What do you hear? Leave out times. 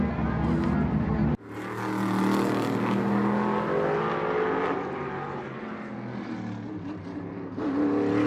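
Modified race car engine.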